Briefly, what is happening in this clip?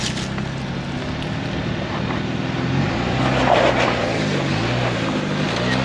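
Ford Bronco's engine crawling up a steep dirt-and-rock ledge off road.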